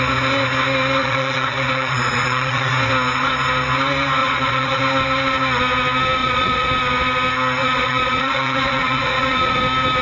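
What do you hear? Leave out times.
Tricopter's brushless electric motors and propellers running, a loud, steady multi-toned whine heard close up from a camera mounted on the craft, with small shifts in pitch as the throttle changes.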